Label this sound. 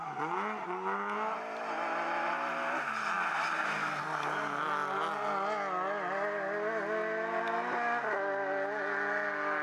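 rally car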